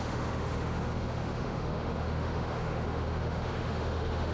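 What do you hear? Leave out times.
Steady low engine drone from aircraft or airport ground machinery around a parked airliner.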